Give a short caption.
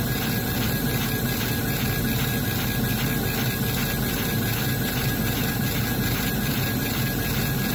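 Laser engraver raster-engraving a photo into plywood, its head shuttling rapidly back and forth: a steady mechanical whir and hiss from the machine, with a faint steady high tone over it.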